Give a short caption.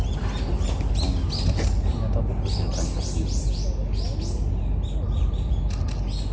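Birds chirping: many short, high chirps in quick runs over steady low background noise.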